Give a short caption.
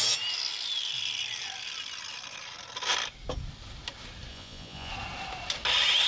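Cordless angle grinder cutting through the steel arms of a wall-mount bracket in three runs separated by pauses. Each run starts with a rising whine as the motor spins up and ends with a falling whine as it winds down.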